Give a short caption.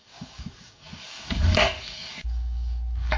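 Knife cutting onion, squash and garlic on a wooden cutting board.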